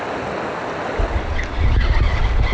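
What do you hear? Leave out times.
Steady rush of a shallow river flowing.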